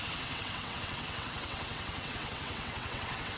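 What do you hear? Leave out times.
Sawmill band saw running and cutting lengthwise through a log, a loud steady machine hum with a high whine and the hiss of the blade in the wood.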